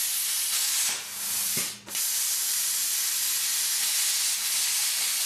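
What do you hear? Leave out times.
Plasma cutter cutting through a steel leaf spring pad on an axle tube: a loud, steady hiss of the air-plasma arc. It breaks off briefly several times as the torch stops and restarts.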